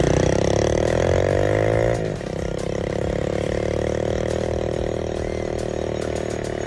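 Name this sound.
vehicle engine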